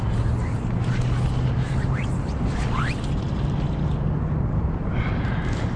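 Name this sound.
ambient noise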